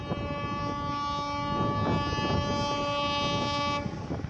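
Bangladesh Railway diesel locomotive 6017 sounding its horn in one long blast, which cuts off suddenly about four seconds in, over the low rumble of the approaching train.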